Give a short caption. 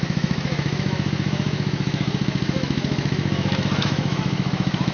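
An engine idling steadily, with a fast, even firing beat.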